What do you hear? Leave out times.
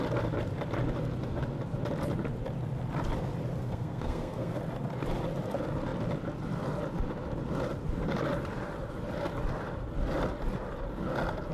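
Longboard wheels rolling over asphalt and concrete paving with a steady rumble, broken now and then by a sharp clack.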